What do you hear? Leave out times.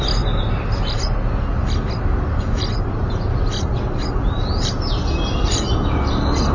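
Many short, high-pitched chirps from small songbirds, some sliding down in pitch, matching nestlings begging with gaping bills as a parent feeds them at the nest.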